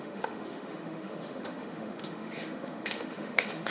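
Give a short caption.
Mouth noises of a person chewing spicy noodles, with a few sharp clicks of a metal spoon against a plastic bowl.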